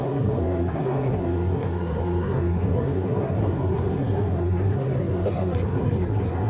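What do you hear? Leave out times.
A steady, unchanging low mechanical drone, like a running engine, with people's voices faintly over it.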